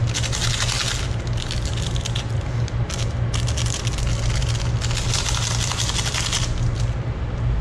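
Foil instant-noodle seasoning sachets crinkling as they are squeezed and shaken out, in four crackly bursts of about a second each, over a steady low hum.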